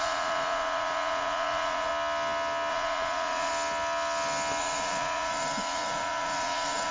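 Small cordless airbrush compressor running steadily with an even, high motor whine, with the hiss of air and paint spraying from the airbrush.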